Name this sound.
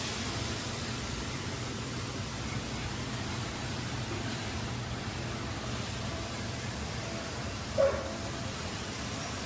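machine shop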